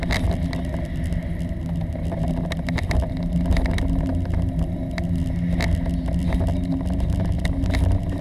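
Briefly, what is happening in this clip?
Road noise of a bicycle towing a two-seat child trailer along a street: a steady, loud low rumble from the rolling wheels, broken by frequent sharp rattles and clicks as it goes over the surface.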